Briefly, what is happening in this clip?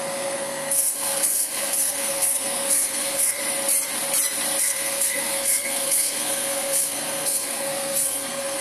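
La Minerva meat band saw running steadily while its blade cuts mutton on the bone into cubes, a quick series of short rasping cuts through bone.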